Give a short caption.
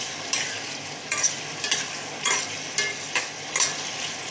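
Sliced onions sizzling as they sauté in a stainless steel pot.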